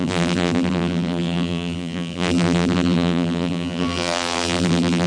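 Twin-barrelled naval gun turret firing, two heavy reports about two seconds apart, each trailing off into a rumble. Near the end a jet aircraft's roar swells in as it flies low past.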